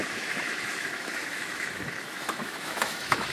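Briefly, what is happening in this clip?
Pickup truck door handled and swung open, with scattered clicks and knocks from the latch and gear.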